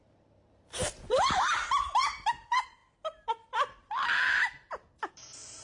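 A sudden high shriek about a second in, then high-pitched laughter in quick short bursts, about four a second. Near the end a hand-held spray bottle hisses steadily.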